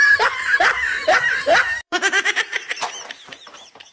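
A person laughing in short repeated syllables, about two a second, then after a brief break about two seconds in, a quicker run of laughs that fades toward the end.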